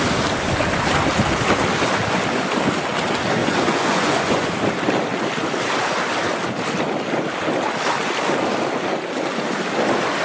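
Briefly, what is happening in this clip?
Wind-driven lake waves lapping and splashing against shore rocks, a steady, swelling wash of water. Gusty wind buffets the microphone.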